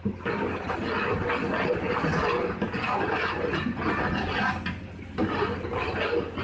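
Ground spice masala sizzling and bubbling in hot oil in a large aluminium pot as it is roasted (bhuna) for chole, stirred with a long ladle, over a steady low hum.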